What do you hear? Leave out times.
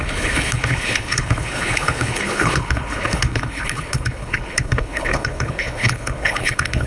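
City street ambience picked up by a handheld camera's built-in microphone while walking. There is a steady low rumble and many small, irregular clicks of camera handling noise.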